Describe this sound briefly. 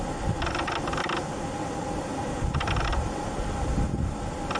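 A small mechanism whirring in about a dozen short, irregular bursts, one of them longer, over a steady low hum.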